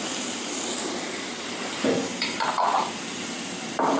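Chopped capsicum, onion and tomato sizzling steadily in an oiled frying pan. A few short clicks and knocks come a little past halfway and again near the end.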